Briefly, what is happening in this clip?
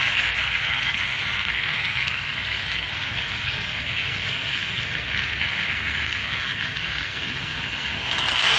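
Battery-powered motorized Thomas & Friends toy trains whirring steadily as they run along plastic track, with a few light clicks.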